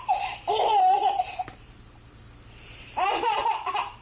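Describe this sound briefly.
Baby laughing in three bouts.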